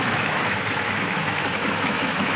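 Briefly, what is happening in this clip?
Model trains running on the layout: a steady rattle of many small wheels over the track, with motor hum, as the model of LMS diesel No. 10000 hauls its coaches past.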